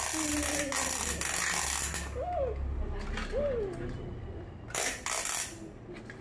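Hard plastic toy parts rattling and clattering as a toy crane and small toy cars are handled, in a burst of about two seconds and a shorter one near the end. A child hums twice in between.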